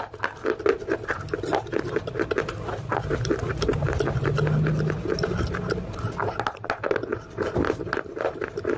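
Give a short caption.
Shale bars being bitten and chewed: dense, crackling crunches as the brittle grey rock breaks between the teeth.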